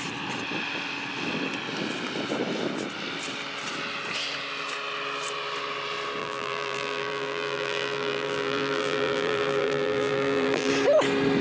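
An engine running with a steady drone, with a couple of short, louder sounds near the end.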